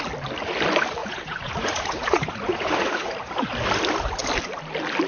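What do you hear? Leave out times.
Kayak paddle strokes: the blades dip and splash in the water again and again with dripping in between, and water moves along the hull.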